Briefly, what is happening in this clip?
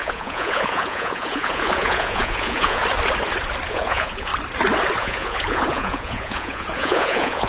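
Water lapping and gurgling irregularly, with a few short sharp ticks.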